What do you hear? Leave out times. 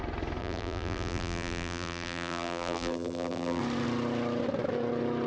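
Rally car's turbocharged 1.6-litre four-cylinder engine at full throttle.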